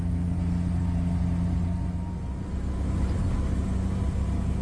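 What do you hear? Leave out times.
Tour jeep's engine running as it drives, a steady low rumble whose pitch rises and falls gently with the throttle.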